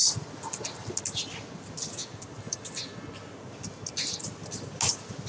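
Computer keyboard being typed on in short, light runs of keystrokes. About four and a half seconds in comes one sharp, louder key click, the loudest sound here, as the typed entry is submitted.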